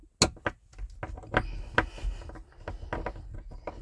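Hand screwdriver working small screws out of the retaining tabs on a camper van's window frame: a string of irregular clicks, taps and scrapes.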